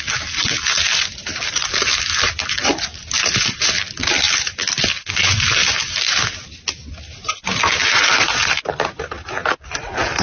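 Clear plastic bag crinkling and rustling as fingers squeeze and open it, in irregular bursts with a short pause about six and a half seconds in.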